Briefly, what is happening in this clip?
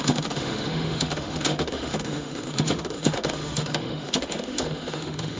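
Two Beyblade X spinning tops, Helm Knight and Tusk Mammoth, whirring steadily in a plastic Beyblade X stadium. Irregular sharp clacks come as they collide and rattle against the stadium.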